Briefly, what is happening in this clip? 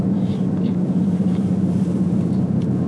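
Car moving along a road.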